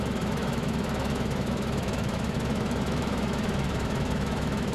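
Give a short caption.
Bell helicopter in forward flight, its engine and rotor running steadily, heard from inside the cockpit.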